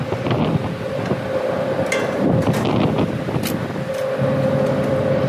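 Metallic clicks and knocks as a condenser fan blade is worked loose on its motor shaft, over a steady mechanical hum from rooftop HVAC equipment running. Near the end the hum changes suddenly to a lower tone.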